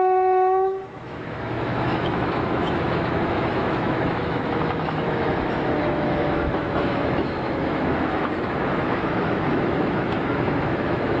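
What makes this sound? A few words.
train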